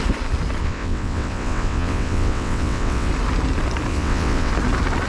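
Wind buffeting the microphone of a rider's camera over the noise of mountain bike tyres rolling on a hardpack dirt trail: a steady, deep rumble with hiss.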